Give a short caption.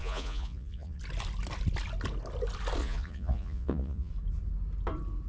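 Water trickling and splashing, broken by many short splashes and light knocks, over a steady low hum.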